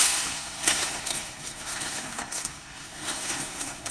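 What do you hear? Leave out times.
A yellow-crested cockatoo shifting about on a wooden tabletop, its claws and the metal chain on its leg clicking and rattling against the surface. About ten sharp ticks come at uneven spacing.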